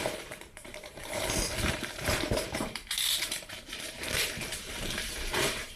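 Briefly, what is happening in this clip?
Plastic postal mailer and the plastic wrapping inside it crinkling and rustling as they are handled and pulled open, in stop-start bursts with sharp clicks, and metal clinks from a three-jaw adjustable oil filter wrench as it is taken out.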